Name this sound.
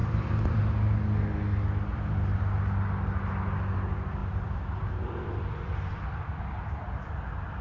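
vehicle engine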